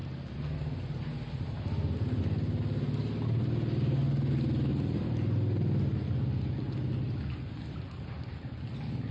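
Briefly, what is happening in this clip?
Water in a cave pool.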